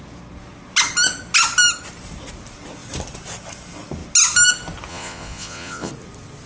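Squeaker inside a plush sheep toy squeaking as a golden retriever puppy bites down on it: two quick pairs of high squeaks about half a second in, then another pair near the middle.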